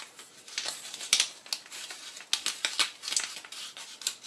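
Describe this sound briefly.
Stiff card reel strips being fed in under the metal rims of a vintage slot machine's reels: an irregular run of sharp clicks, scrapes and rustles of card against metal.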